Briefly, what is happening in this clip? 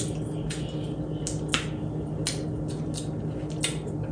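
Crab leg cluster shells being snapped and picked apart by hand, with wet eating sounds up close.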